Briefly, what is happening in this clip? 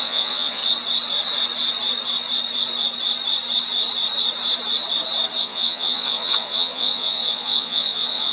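A night chorus of crickets, a steady high trill pulsing fast without a break, over a faint steady low hum.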